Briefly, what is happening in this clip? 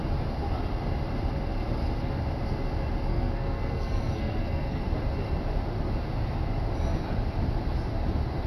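Steady running noise of a Kintetsu Nagoya Line commuter train heard from inside the carriage while it travels between stations: a continuous low rumble with a faint steady hum and a few scattered light clicks.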